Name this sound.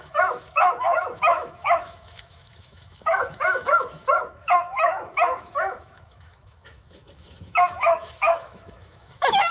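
puppy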